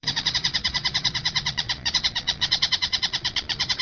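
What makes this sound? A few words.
dollarbird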